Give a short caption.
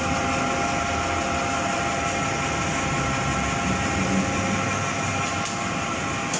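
Squirrel-cage ginger crusher machine running steadily as it grinds fresh ginger into pulp: a continuous mechanical hum with several steady tones over a rushing noise.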